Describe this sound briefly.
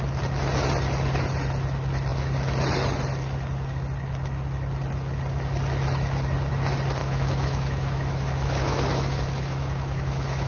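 Steady hiss of a small hydrogen-fuel jet flame burning at a brass nozzle, over a constant low hum.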